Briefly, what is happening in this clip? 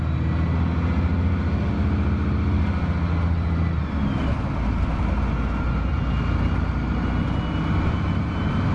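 Cummins ISC inline-six diesel and Voith 864.3E automatic transmission of a 2002 Gillig Advantage bus, heard from inside.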